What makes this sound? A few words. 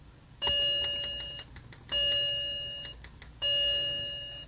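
car warning chime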